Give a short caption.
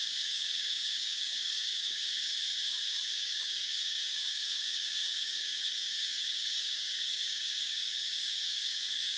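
A steady chorus of insects, one high, even buzzing drone that holds at the same pitch and level throughout.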